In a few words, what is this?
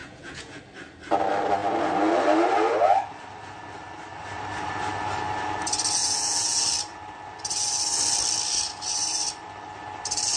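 wood lathe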